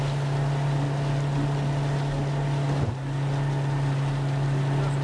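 A boat's engine running at a steady drone, with water and wind noise over it; the drone dips and wavers briefly a little past halfway.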